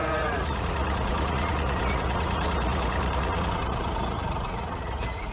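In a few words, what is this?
cow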